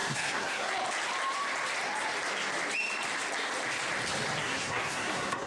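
Audience applauding, a dense steady clapping that dies down about five and a half seconds in.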